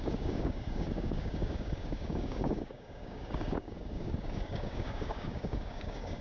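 BMW R1250 motorcycle's boxer-twin engine running as it rides over a dirt track, under heavy wind buffeting on the helmet microphone, with short knocks from the rough ground. The sound eases briefly a little after two and a half seconds in, then picks up again.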